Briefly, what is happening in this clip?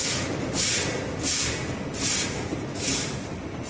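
Rice grains pouring through the stainless-steel hoppers of a packing machine: a hiss over the machine's steady hum.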